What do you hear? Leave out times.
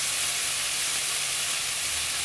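Beef striploin pieces sizzling on an electric grill pan: a steady, even hiss.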